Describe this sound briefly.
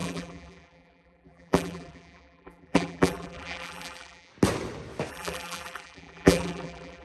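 Fireworks going off.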